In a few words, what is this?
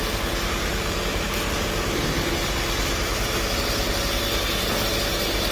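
car crusher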